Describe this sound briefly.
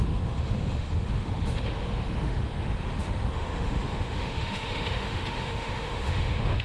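Wind buffeting the microphone over the crunch and crackle of gravel-bike tyres rolling on a gravel road.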